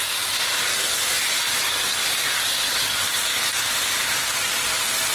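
Yogurt-and-tandoori-masala-marinated chicken pieces sizzling steadily in hot oil in a nonstick frying pan, just added and being stirred.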